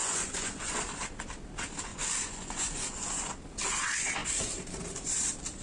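A sheet of colour paper being folded in half by hand and pressed flat against the table: soft paper rustling and sliding, in several short swishes.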